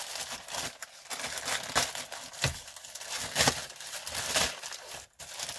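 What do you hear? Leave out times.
White plastic mailer bag being slit with a folding knife and pulled open: the film crinkles, rustles and tears irregularly, with sharp clicks and rips.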